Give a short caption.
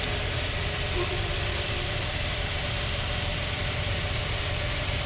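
John Deere 6920S tractor and Standen Vision XS potato harvester running steadily, a loud constant engine and machinery drone.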